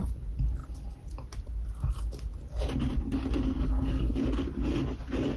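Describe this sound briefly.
A person biting and chewing freezer frost close to the microphone: a quick, steady run of crunchy bites and chews.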